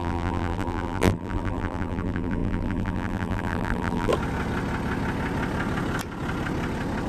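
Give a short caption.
Mercedes-Benz Unimog 416's six-cylinder diesel engine idling steadily.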